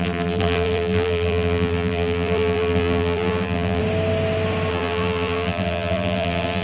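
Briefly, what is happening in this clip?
Hitachi EX200-2 hydraulic excavator running steadily as it works its boom and bucket, a low diesel hum with a steady whine over it.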